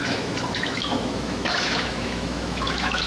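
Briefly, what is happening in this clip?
Water dripping and trickling in irregular little ticks, over a steady low hum.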